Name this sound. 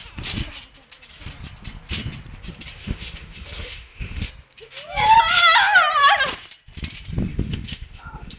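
child voice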